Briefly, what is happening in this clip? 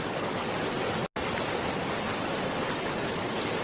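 Steady rushing, churning water with no change in strength.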